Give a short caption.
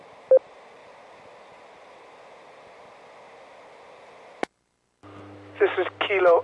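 Two-metre FM ham repeater traffic heard on a receiver.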